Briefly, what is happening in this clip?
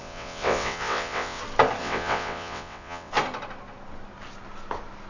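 Foil-lined metal baking sheet knocking and scraping against a wire oven rack as it is slid into the oven, with the aluminium foil crinkling. There are several sharp metallic knocks.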